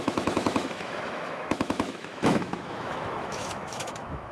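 M2 Browning .50 caliber heavy machine gun firing: a burst of about a second at roughly ten rounds a second, a shorter burst about 1.5 seconds in, then a single heavier bang shortly after.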